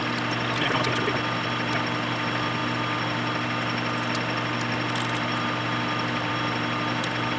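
Metal lathe running steadily while a twist drill bores into the centre of the spinning metal adapter, a constant machine hum with a hiss of cutting and a few small clicks near the start.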